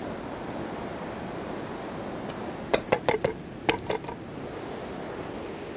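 Steady rushing of a river. A little past halfway, a quick run of about six sharp clicks or taps cuts through it.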